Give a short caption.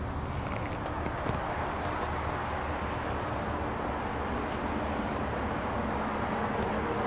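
A 2018 Ford Edge Titanium's engine idling, heard at its dual exhaust: a steady low rumble.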